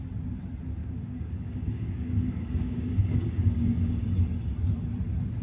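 Red double-deck regional train coaches rolling slowly past along the platform track: a steady low rumble of wheels and running gear with a faint hum, growing a little louder about halfway through.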